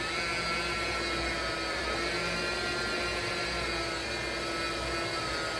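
Handheld electric bucket washing machine with a 350-watt motor running steadily with a whine, its spinning head churning soapy water and clothes in a bucket.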